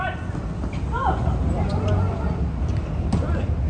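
Open-air small-sided football game: two brief shouts from players on the pitch, one at the start and one about a second in, over a steady low rumble, with a single sharp knock a little after three seconds.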